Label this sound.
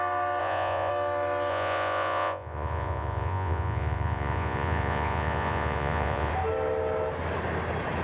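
freight train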